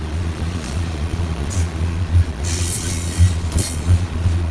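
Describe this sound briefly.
VIA Rail Budd Rail Diesel Car running on the rails: a steady low rumble with wheel-on-rail noise.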